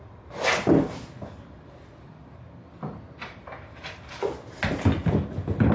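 Two cats scuffling on a wooden floor: short scrapes and thumps, the loudest about half a second in, then a run of knocks and rustles as they bump against a plastic pet carrier.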